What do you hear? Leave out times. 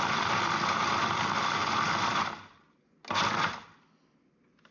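Food processor motor running steadily while it chops tomatillos, onion and chilies finer into a saucy salsa.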